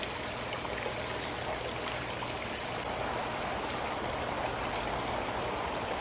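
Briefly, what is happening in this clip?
Steady rushing of running water with no distinct events.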